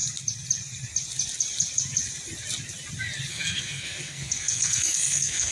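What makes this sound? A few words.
animal calls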